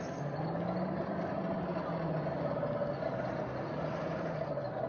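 Electric motor of an Axial SCX10 II RC crawler whining, its pitch rising and falling as it drives through a shallow stream, over the steady rush of river water flowing around rocks.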